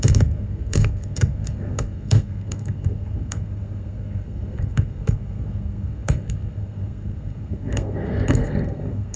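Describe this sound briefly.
Steel lock pick clicking against the pins inside a pin-tumbler lock cylinder, with the tension wrench in the keyway: light, irregular metallic clicks.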